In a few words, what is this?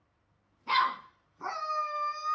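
dog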